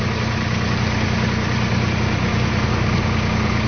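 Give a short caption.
Tractor's diesel engine running steadily at a constant speed, heard close up from the driver's seat as the tractor works a flooded paddy field.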